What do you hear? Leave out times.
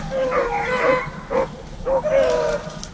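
Rabbit hounds baying in repeated, drawn-out calls, more than one voice at once at times, as the pack runs a rabbit.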